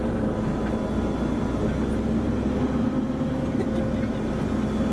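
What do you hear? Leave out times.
Cabin noise of an MRAP armoured vehicle on the move.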